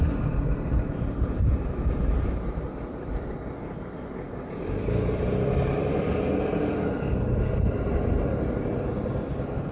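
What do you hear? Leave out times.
Street traffic passing, heard from inside a parked car: a continuous low rumble with vehicles swelling past.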